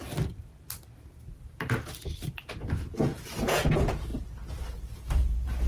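Scattered light clicks and knocks of small craft items being handled and set down on a cutting mat, the loudest knock about three and a half seconds in. A low rumble follows it.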